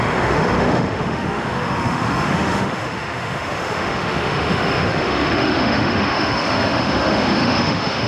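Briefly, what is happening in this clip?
Jet airliners on final approach, among them a four-engine Boeing 747-400.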